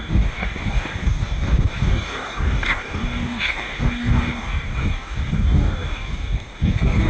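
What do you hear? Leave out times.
Gusty wind buffeting the camera microphone on an open shoreline, in uneven rumbling gusts.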